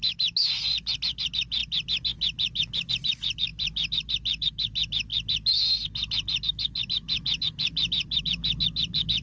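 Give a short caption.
White-throated kingfisher nestlings giving a rapid, unbroken run of high begging chirps.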